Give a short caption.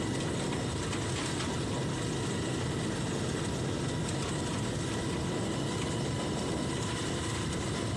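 Motorcycle tricycle's engine running steadily as it rides, with a constant rushing road and wind noise.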